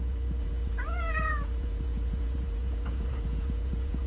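Domestic cat meowing to demand a treat: one clear meow about a second in that rises then falls, and a fainter one about three seconds in, over a steady low hum.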